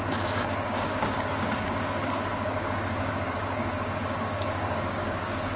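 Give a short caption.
Steady hum of a running kitchen appliance.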